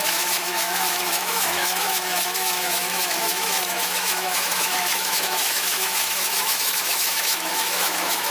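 Twin-shaft shredder running loaded with car tyres, its rotating cutter discs gripping and tumbling the rubber. It makes a steady machine hum with a wavering whine over it, and constant rapid clicking and cracking.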